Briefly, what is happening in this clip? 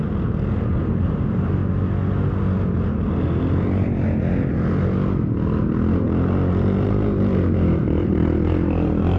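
ATV engine running and revving while the rider works through rough ground.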